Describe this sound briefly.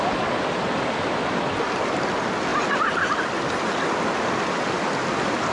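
Shallow river water rushing over rocks with a steady hiss around a person sitting in the current.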